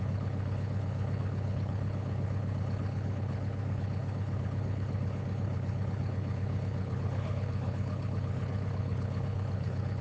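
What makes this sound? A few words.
diesel engine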